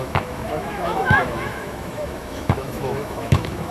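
A football being kicked on the pitch: four sharp knocks of boot on ball within the few seconds, the loudest near the end, with distant shouting from players and touchline.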